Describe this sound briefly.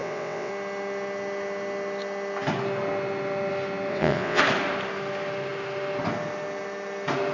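A 100-ton hydraulic die-cutting press running, its hydraulic pump motor giving a steady hum.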